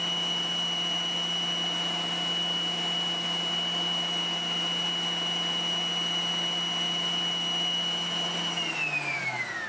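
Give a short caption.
Bosch food processor motor whirring as it blends chickpeas into hummus.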